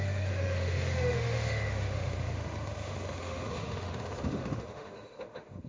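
Massey Ferguson 4265 tractor's diesel engine running steadily, fading away over the last couple of seconds.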